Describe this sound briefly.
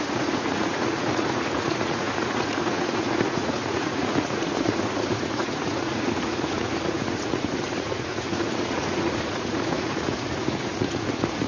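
Heavy tropical rain falling steadily, a constant dense hiss of drops on leaves, plants and wet ground.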